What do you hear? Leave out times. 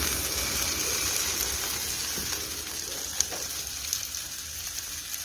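Chicken and onions sizzling on a marble slab heated over charcoal embers.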